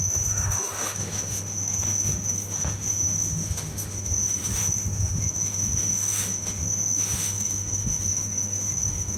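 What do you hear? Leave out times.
A cricket trilling steadily at a high pitch, breaking off briefly a few times, over a low steady hum and a few faint clicks.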